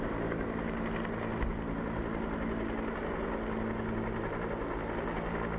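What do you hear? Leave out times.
Bell AH-1S Cobra attack helicopter running: its two-bladed main rotor beats steadily over a continuous engine tone, with no let-up.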